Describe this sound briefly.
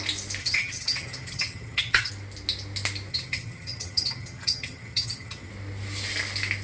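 Torn dried red chillies and panch phutana (five whole spices) sizzling in hot oil in a kadai, with many sharp crackles and pops.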